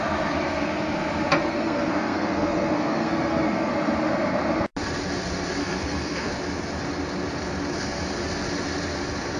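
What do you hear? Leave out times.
Traeger Lil' Tex pellet grill running on its smoke setting: a steady fan hum, with a few abrupt cuts where the recording jumps.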